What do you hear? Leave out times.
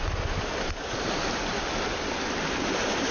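Waves breaking and washing up a sandy beach, with a loud, steady rush of wind on the microphone.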